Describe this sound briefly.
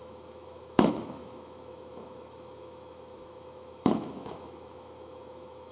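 Aerial firework shells bursting.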